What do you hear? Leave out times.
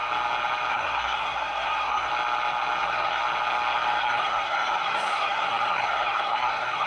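Tube AM radio's speaker giving a steady hiss of static with the signal generator's modulated 455 kc test signal heard as a tone in it, while an IF coil is tuned for peak. The RF gain is turned well down so the weak signal does not bring on the AVC, leaving a noisy signal.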